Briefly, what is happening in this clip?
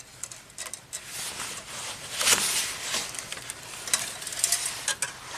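Engine oil dipstick pulled from its tube and wiped with a shop rag to check the oil level: irregular rustling, scraping and small metal clicks.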